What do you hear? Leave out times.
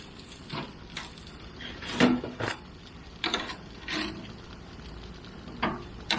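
Metal grill tongs clicking and clacking against the grates of a gas grill as fish is turned, in irregular single knocks.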